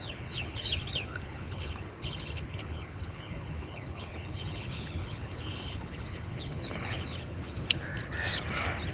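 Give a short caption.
Many small birds chirping and calling over a steady low outdoor background noise.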